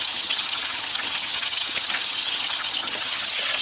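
Thin-sliced beef frying in hot fat on an iron pan: a steady sizzle with many small pops and crackles.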